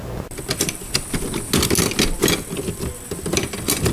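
Metal cutlery clinking and rattling in a kitchen drawer as a hand rummages through it. A busy, irregular run of clinks and knocks starts about half a second in.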